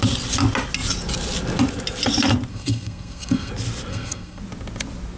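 Handling noise from a PCIe network adapter card being picked up and turned over on an anti-static bag: scattered sharp clicks and taps, with some rustling of the bag between them.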